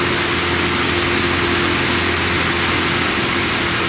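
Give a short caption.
A light aircraft's engine and propeller running steadily in flight, mixed with heavy rushing airflow, heard from inside the cockpit.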